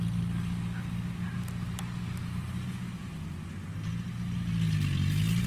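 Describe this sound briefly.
Engine of a motorized rice-hauling cart running steadily under a load of rice sacks.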